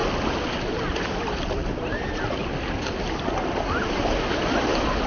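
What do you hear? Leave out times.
Busy beach ambience: a crowd of distant voices and children's calls over a steady wash of wind and small waves lapping at the shore, with water splashing around wading feet.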